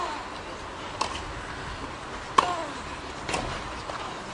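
Tennis ball struck back and forth by rackets in a rally, a sharp hit about every second and a quarter, some hits followed by a short voice sound falling in pitch.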